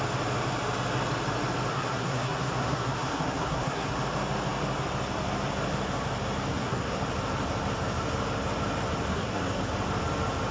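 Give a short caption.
1977 Chevrolet Corvette's 350 small-block V8 idling steadily, with an even low pulse.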